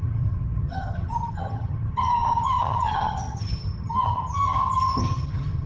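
Puppy whimpering in a series of short, high, whiny yelps, faint at first and louder from about two seconds in.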